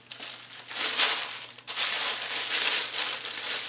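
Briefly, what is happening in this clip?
Clear plastic garment bags crinkling loudly as hands handle and open them, with a couple of brief lulls.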